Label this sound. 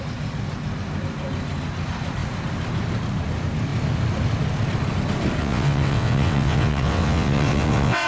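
diesel locomotive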